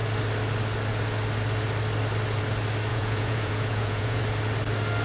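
A steady low electrical-sounding hum with hiss; about five seconds in, a higher steady tone with overtones joins, breaks off briefly and returns.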